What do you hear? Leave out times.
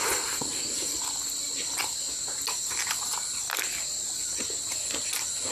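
Steady, high-pitched insect chorus chirring without a break, with scattered faint clicks and taps.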